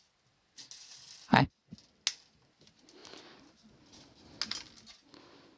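A bass string being cut with cutters past the tuning post: one sharp snip a little over two seconds in, then faint rustling and a small click as the cut string end is handled at the tuner.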